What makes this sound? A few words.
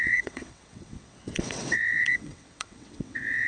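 whistle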